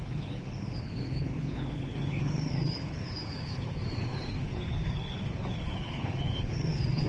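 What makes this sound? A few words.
traffic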